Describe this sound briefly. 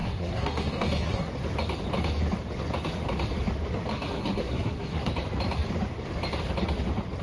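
A long freight train of container wagons rolling past, wheels clacking in a steady rhythm over the rail joints.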